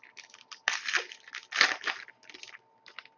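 Foil wrapper of a 2010-11 Panini Zenith hockey card pack crinkling as it is opened by hand: a run of irregular crackling rustles, loudest about a half and one and a half seconds in, stopping about three seconds in.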